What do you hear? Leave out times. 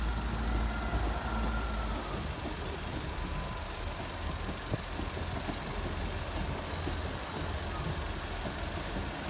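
A South Western Railway Class 159 diesel multiple unit passing slowly over a level crossing, its diesel engines running steadily.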